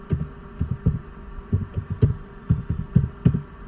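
Computer keyboard typing: about a dozen dull, muffled keystrokes at an uneven pace over a faint steady hum.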